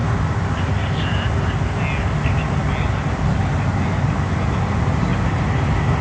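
Steady low rumble of a distant Airbus A330-243's Rolls-Royce Trent 700 engines at low taxi power. A few faint bird calls come between about a half and two and a half seconds in.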